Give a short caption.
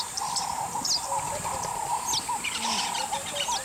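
Birds calling in the bush: many short, sharp high chirps over a lower run of quick repeated notes, with a steady high hiss behind.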